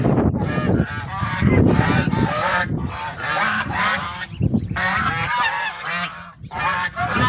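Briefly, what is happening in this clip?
A group of white domestic geese honking and calling almost without a break, many calls overlapping, with a few short lulls.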